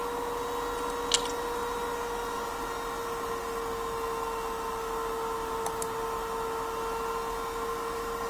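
Steady electrical hum and hiss with a constant mid-pitched tone, and a faint tick about one and a half seconds in.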